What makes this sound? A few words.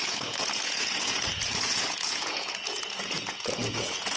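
plastic bag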